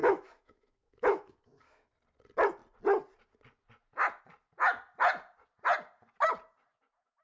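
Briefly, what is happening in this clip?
Golden retrievers barking.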